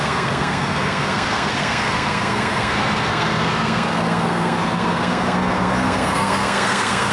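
Road traffic: cars driving past and over the railroad grade crossing, over a steady low engine hum. One passing car grows louder near the end.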